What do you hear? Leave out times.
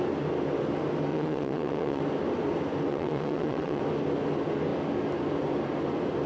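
Steady, even rushing noise of running machinery in the workshop.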